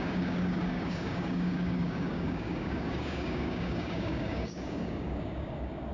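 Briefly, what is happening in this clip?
Seven diesel-electric locomotives running light with no cars, among them freshly rebuilt SD70ACU and AC44C6M units, approach, pass close by and move away, their engines running steadily over the sound of wheels on rail.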